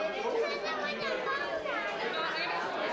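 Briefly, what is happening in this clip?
Crowd chatter: many people talking at once in a large room, with no single voice standing out.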